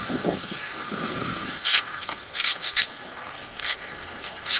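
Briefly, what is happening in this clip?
Steady high-pitched insect chorus.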